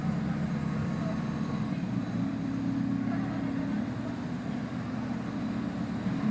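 Diesel engines of construction machinery running steadily on a building site, a continuous low drone.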